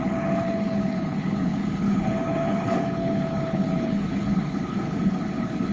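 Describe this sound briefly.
Canister vacuum cleaner running steadily: a constant motor whine over a rush of air.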